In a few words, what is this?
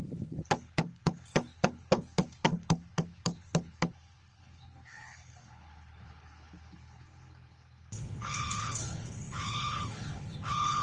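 mortar and pestle; goose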